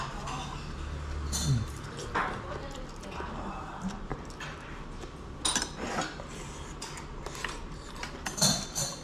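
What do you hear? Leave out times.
Metal chopsticks and spoons clicking and scraping against heavy black soup pots and small ceramic dishes while two people eat, in short, scattered clinks.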